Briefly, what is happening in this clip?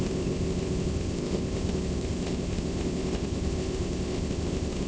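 Douglas DC-3's twin radial piston engines and propellers running steadily, heard inside the cabin as a loud, even, low drone.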